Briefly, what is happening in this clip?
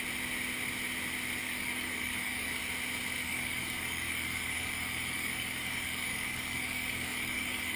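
Steady drone of a small propeller plane's engine and propeller heard inside the cabin in flight.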